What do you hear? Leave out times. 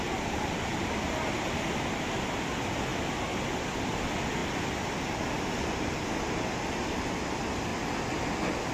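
Continuous rushing of a river in flood after a cloudburst, an even noise with no breaks.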